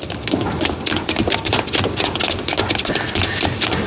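Quick, overlapping footsteps of several people running across a footbridge: an irregular patter of sharp taps, several a second, fading in over the first half second.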